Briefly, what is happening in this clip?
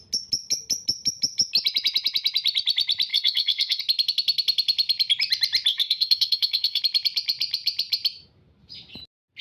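Lovebird singing its long rattling ngekek trill.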